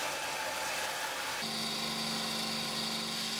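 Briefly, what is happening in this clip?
Woodworking power tools running: a bench belt sander flattening wood for a guitar neck, and a bandsaw cutting a wooden strip, with abrupt changes in the sound between cuts.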